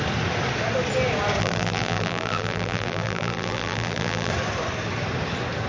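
Small scooter engines running as several motor scooters ride slowly past, over a steady street noise with indistinct voices.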